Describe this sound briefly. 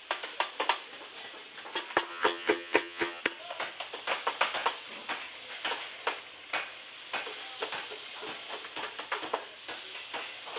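Bootmaking workshop sounds: an irregular run of sharp taps, clicks and knocks from hand tools and a machine working a tire-tread boot sole.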